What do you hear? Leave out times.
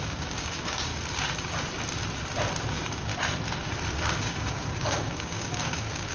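Oil sizzling steadily with scattered small crackles and pops as corn-and-wheat-flour patties shallow-fry in a pan on a low flame.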